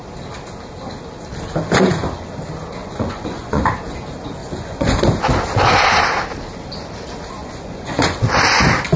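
A boxer puppy's paws scrabbling and thudding on a bare wooden floor as it chases a laser dot, in four short bouts of scuffling.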